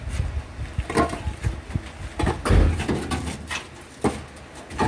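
Concrete hollow blocks knocked and set down as they are unloaded from a truck bed and stacked: several clunks and scrapes, with one heavy thud a little under three seconds in.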